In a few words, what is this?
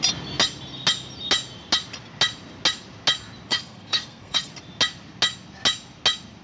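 hammer on anvil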